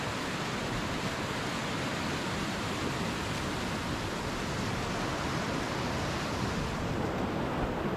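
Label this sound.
river rapids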